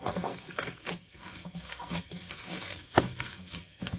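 Risen yeast dough being kneaded by an oiled hand: a quick, irregular series of sticky squelches and soft slaps as the fist presses and folds it.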